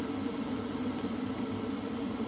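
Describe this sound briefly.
Electric kettle heating water near the boil: a steady rushing rumble with a low hum.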